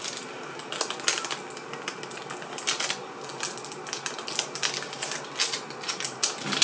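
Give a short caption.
Plastic and silver anti-static packaging bags rustling and crinkling in the hands as a small circuit board is unwrapped, in faint scattered crackles that come in a few busier bursts.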